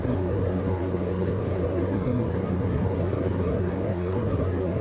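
Drilling rig machinery on the mud pit floor running with a steady, loud, low drone and even hum. The rig is circulating mud but not drilling.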